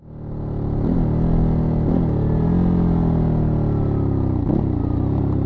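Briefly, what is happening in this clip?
Ducati Hypermotard 939's 937 cc L-twin engine heard from the rider's seat, its pitch rising and falling over and over as the bike accelerates and slows along a lane.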